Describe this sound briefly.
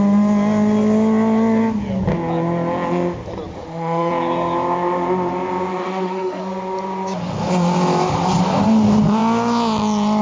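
Rally car engine running hard along the stage, its revs climbing and falling through gear changes and lifts, with several sudden drops in pitch.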